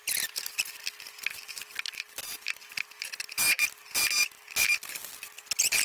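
DeWalt cordless drill driving screws in many short bursts, fastening a plastic vent-fan housing to the floor, with clicks and scrapes of handling between the bursts.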